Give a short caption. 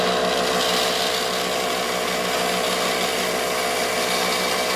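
Bandsaw running with a Starrett bimetal blade cutting through a small piece of brass.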